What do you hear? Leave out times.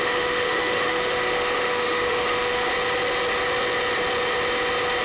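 Helicopter in steady flight: the turbine and gearbox whine as a set of steady high tones over an even rushing rotor and airflow noise.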